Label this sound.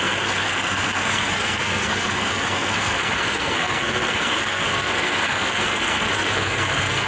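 van engine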